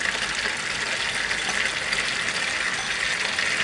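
Steady hiss of a pot of fish and vegetables cooking over a gas burner.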